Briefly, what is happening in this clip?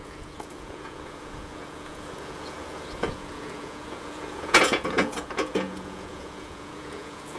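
Homemade electric log splitter running with a steady motor hum as its ram pushes logs onto the wedge.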